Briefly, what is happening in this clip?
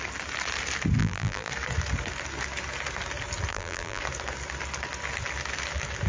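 Gentle rain falling, with many scattered drops ticking close by over a soft steady hiss.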